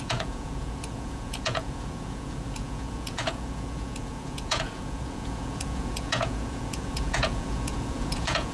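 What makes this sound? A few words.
computer keyboard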